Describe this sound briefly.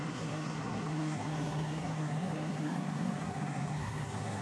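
Straight-piped Freightliner semi tractor's diesel engine pulling hard with a heavy lowboy load, a loud, deep exhaust note.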